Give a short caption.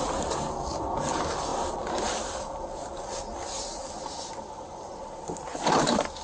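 Steady cabin noise of a Ford police vehicle on the move.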